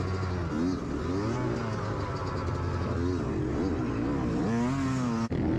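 Dirt bike engine revving up and down over and over as the rider works the bike up a rocky ledge. About five and a half seconds in the sound cuts off abruptly and switches to dirt bikes riding along in a group.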